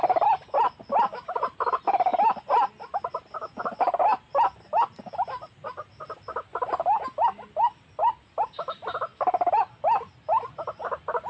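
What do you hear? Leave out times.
White-breasted waterhens calling: loud, rapid, repeated croaking notes in long runs.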